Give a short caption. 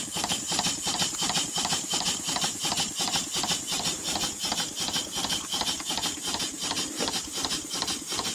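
Large model vertical live steam engine running steadily, its exhaust giving a fast, even beat of steam chuffs with a hiss. The sound gradually grows quieter.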